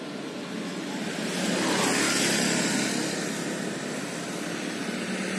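A road vehicle passing: tyre and engine noise swells to a peak about one and a half seconds in and fades away, then begins to rise again near the end as more traffic approaches.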